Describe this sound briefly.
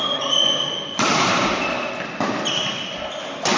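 Badminton rally.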